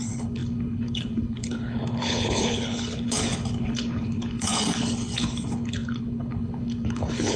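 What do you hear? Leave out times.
Someone eating Neoguri ramyeon: metal chopsticks and spoon clinking and scraping against a stainless steel bowl, with several short slurps of noodles and broth and some chewing.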